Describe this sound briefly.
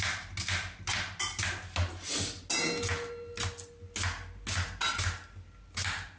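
Kitchen knife chopping an onion on a plastic cutting board.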